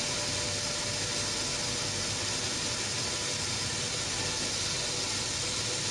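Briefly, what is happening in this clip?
Steady roar of a maize milling plant running: roller mills and the rest of the milling machinery going at once.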